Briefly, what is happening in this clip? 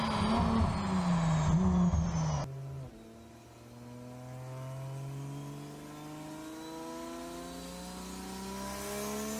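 Several Toyota Supra turbocharged straight-six engines on a chassis dyno, edited back to back with abrupt cuts. After a quieter pull that rises slowly in pitch.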